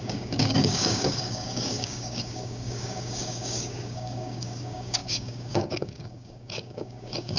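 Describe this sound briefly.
Handling noise from a glazed ceramic turtle whistle pendant on a cord: scattered clicks and light clinks of the clay piece against fingers and a hard surface, with a steady low hum underneath.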